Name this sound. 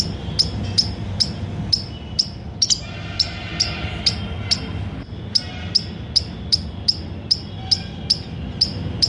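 insect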